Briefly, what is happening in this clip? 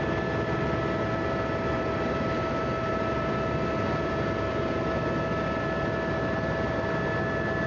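Helicopter in flight, heard from inside the cabin: a constant rushing noise with a steady whine held at one pitch throughout.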